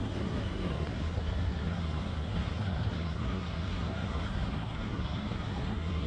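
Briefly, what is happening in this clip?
BMW S1000RR's inline-four engine running at part throttle under heavy wind rush.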